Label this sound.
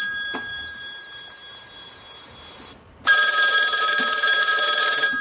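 telephone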